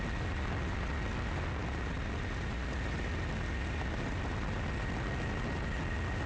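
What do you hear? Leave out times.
Helicopter engine and rotor noise, a steady, heavy drone with a constant high whine above it.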